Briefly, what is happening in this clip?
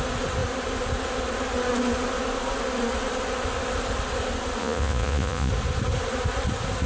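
A swarm of honey bees humming steadily as it crowds into the entrance of a hive: the swarm being hived. Low buffeting rumbles come and go underneath the hum.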